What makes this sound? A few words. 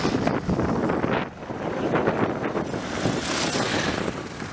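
motorcycle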